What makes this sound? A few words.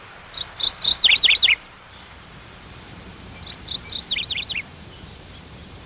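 bird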